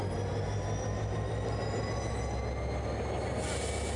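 NIR 111 Class locomotive's EMD 12-cylinder two-stroke diesel running with a deep, steady hum as the locomotive creeps past at walking pace, with faint high squealing tones from the wheels. A high hiss comes in near the end.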